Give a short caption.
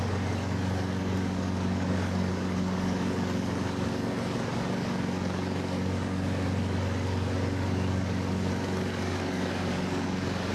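Lawn mower engine running steadily, a constant loud low hum.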